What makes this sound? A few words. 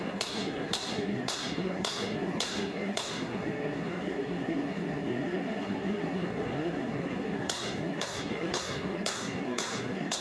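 hammer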